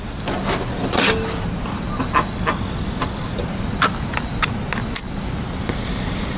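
A match struck about half a second in, a short scratchy flare. It is followed by a string of light, sharp metallic clicks from a Feuerhand 276 hurricane lantern being handled to light its wick.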